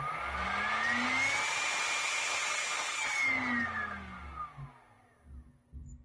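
Teknomotor 1.6 kW high-frequency CNC spindle, driven by a Delta VFD, spinning up with a rising whine over a rushing noise, running at full speed (rated 18,000 rpm) for about a second and a half, then winding down with a falling whine. A few low thumps near the end.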